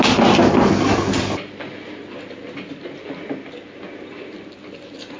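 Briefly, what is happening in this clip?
Kitchen knife cutting an orange on a plastic chopping board.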